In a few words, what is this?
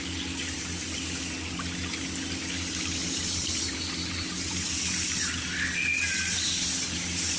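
bird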